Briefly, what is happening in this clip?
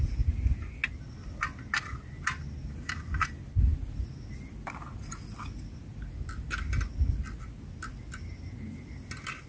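Irregular small metal clicks and taps as a compact folding camping stove and its pot supports are handled, set down and picked up, with dull knocks.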